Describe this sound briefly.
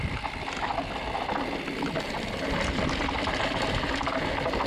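Trailcraft Maxwell 26+ full-suspension mountain bike rolling over a dry dirt trail, tyre noise under steady wind on the microphone.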